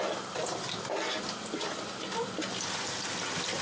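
Thinly sliced onions going into hot vegetable oil in a pan over high heat and starting to fry. A few light knocks in the first second, then a sizzling hiss that grows louder.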